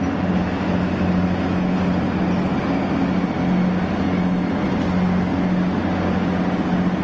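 Steady low drone of a moored Boeing Jetfoil's machinery running, a loud hum with a noisy rush over it.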